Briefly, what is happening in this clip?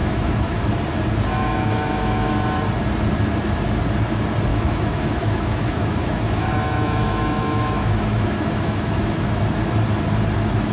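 Invisi LUM-XML excimer laser lift-off machine running: a steady mechanical hum and hiss.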